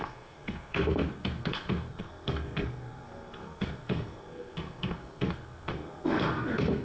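Typing on a computer keyboard: a run of irregular key clicks, several a second, as numbers and the Enter key are keyed in.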